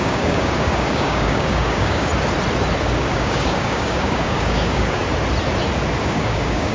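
Steady outdoor background noise, an even hiss with a few faint ticks scattered through it.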